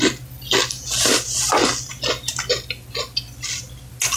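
Chewing and crunching a Pringles potato crisp, irregular crunches two or three a second, with a sharp click near the end.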